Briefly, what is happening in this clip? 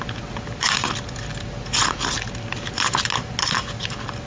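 Ball clattering inside a plastic circular track toy as a cat bats at it: about a dozen irregular sharp clicks and knocks.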